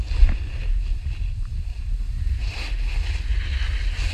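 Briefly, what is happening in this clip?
Wind rushing over an action camera's microphone as a steady low rumble, with the hiss of a snowboard sliding and carving through fresh snow.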